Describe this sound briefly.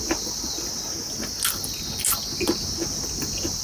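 Eating sounds: a fork clinking and scraping on a stainless steel plate, with slurping and chewing of noodles and pork.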